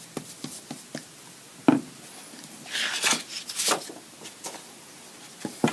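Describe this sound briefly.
Hand-work on bookcloth and a board tray.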